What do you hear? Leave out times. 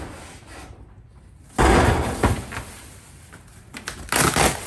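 Rustling, scraping and knocking as a storage unit's belongings are dug through and moved. The sounds come in irregular bursts.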